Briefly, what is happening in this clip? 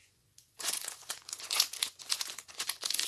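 Thin clear plastic bag crinkling as a phone is pulled out of it.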